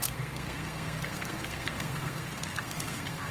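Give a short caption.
A few sharp, irregular metallic clicks of hand tools on the motorcycle engine's cover bolts as they are tightened, over a steady low hum.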